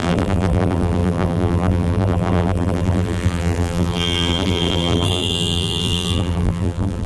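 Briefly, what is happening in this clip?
Wind buffeting the microphone over the rumble of a vehicle moving along a busy road.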